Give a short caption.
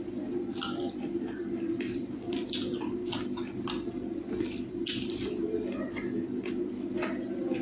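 Fingers mixing rice with thin chicken curry in a steel plate: irregular wet squishing and soft clicks. A steady low hum runs underneath.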